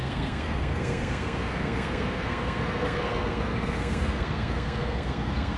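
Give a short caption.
Steady low rumble of city street ambience with distant traffic.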